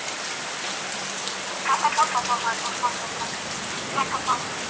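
Steady rain hissing with scattered drops pattering close by, as a thunderstorm moves in; a faint voice is heard briefly in the middle.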